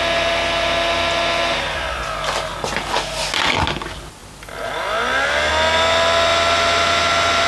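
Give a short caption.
Opened budget LCD projector running, its cooling fan giving a steady whine. The fan was re-glued clear of the case, so it runs without the rubbing noise it had before.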